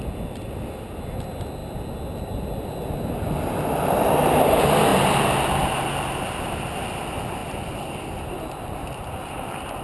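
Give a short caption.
Cars passing on the road alongside, three in all.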